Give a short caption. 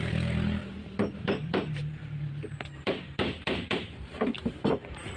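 Hammer driving nails into wooden boards, sharp strikes in quick runs of two to four.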